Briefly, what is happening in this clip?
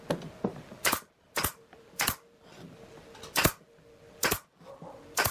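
Pneumatic brad nailer firing again and again, driving brads into pallet-wood slats.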